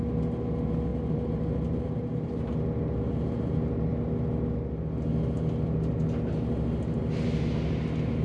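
Class 168 diesel multiple unit heard from inside the carriage as it pulls away: the steady hum of its underfloor diesel engine over the low rumble of the running gear. A brief hiss comes about seven seconds in.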